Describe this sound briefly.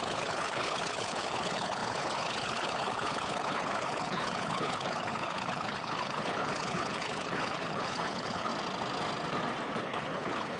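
English Electric Class 37 diesel locomotive working past with its train, the engine running under load with a high whine that rises slowly in pitch.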